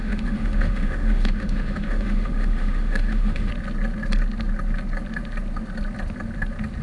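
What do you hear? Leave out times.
Bicycle riding on asphalt: low rumble from wind and tyres on the handlebar-mounted camera, a steady hum under it, and scattered light clicks and rattles from the bike.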